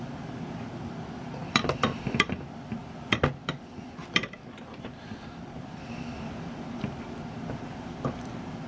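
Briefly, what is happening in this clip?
Clear acrylic clay roller being rolled over a silkscreen on polymer clay, the hard roller giving sharp clicks and knocks against the tile beneath.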